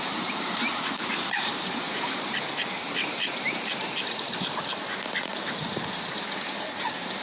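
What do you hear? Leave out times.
Waterbirds on a pond, mallard ducks and coots, giving scattered short calls.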